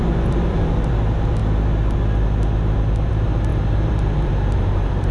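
Cessna 172's four-cylinder piston engine and propeller droning steadily inside the cabin in flight, under a hiss of rushing air.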